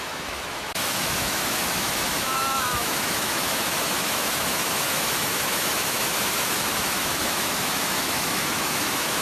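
Fast river water rushing and cascading over rocks, a steady roar that gets louder and brighter about a second in. A short high-pitched call sounds once about two seconds in.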